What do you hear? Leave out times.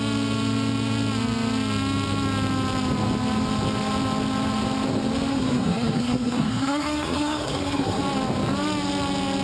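Hexacopter's electric motors and propellers humming steadily as several close tones.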